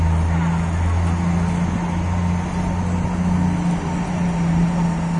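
EP05 electric locomotive moving slowly, with a steady low electrical hum from its running equipment; the deeper part of the hum fades about three and a half seconds in.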